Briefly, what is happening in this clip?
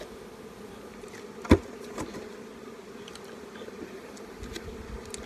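Honeybees humming steadily around an open hive.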